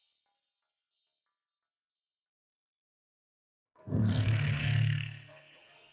Sound effects > Other mechanisms, engines, machines
Sounds of a robotic creature. Made in Ableton using original human vocalizations. Cleaned up in Audacity afterwards.